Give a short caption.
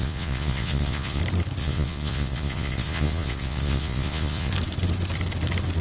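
Wind buffeting the microphone of a bicycle-mounted action camera, mixed with tyre and road rumble from riding along a paved path.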